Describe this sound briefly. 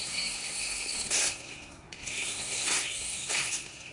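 Small electric rotor motors of a toy RC helicopter whining at a high pitch as it hovers.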